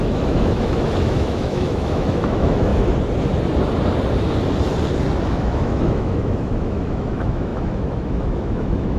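Ocean surf breaking against a concrete tetrapod breakwater in a steady wash of noise, with wind buffeting the microphone.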